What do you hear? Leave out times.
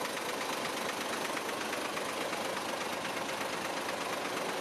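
Diesel engine of a Hino Victor 500 cement mixer truck idling steadily.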